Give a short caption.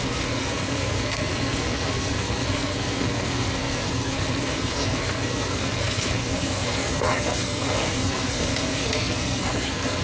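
Beef, onions and garlic sizzling in a pot over a steady low hum, stirred with a plastic spatula that now and then knocks sharply against the pot.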